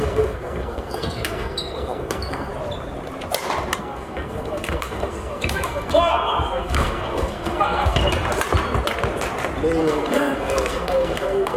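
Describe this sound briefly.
Busy badminton hall: many short sharp racket hits on shuttlecocks and footfalls on the court floor from play on several courts, with voices carrying through the large echoing hall.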